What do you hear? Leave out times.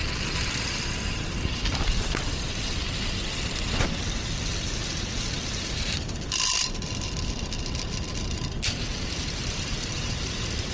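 Small battery-powered electric motor driving a K'nex plastic gear train.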